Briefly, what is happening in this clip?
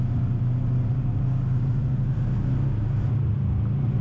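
Side-by-side UTV engine running steadily at low revs as the machine drives a rough off-road trail.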